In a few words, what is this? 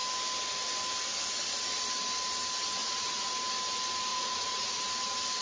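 paint sprayer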